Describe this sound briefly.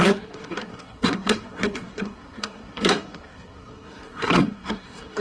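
Plastic body shell of a Traxxas X-Maxx being fitted and pressed down onto the truck's chassis: about ten irregular hollow plastic knocks and clicks.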